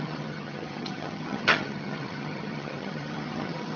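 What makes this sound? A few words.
machinery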